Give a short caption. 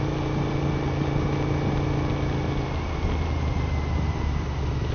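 Suzuki SV1000S 90-degree V-twin running under way.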